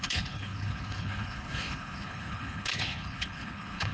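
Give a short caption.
Manual clamshell post hole digger jabbed into hard clay soil.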